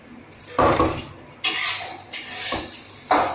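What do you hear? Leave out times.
Hand mixing powdered gulab jamun mix in a stainless steel plate.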